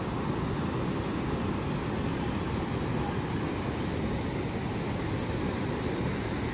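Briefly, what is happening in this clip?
Water pouring over a low concrete weir and churning over rocks below.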